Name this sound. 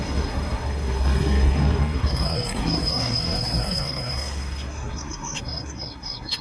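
rumble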